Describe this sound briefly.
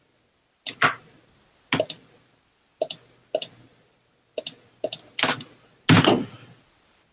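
Computer keyboard keystrokes and mouse clicks in irregular clusters of light taps.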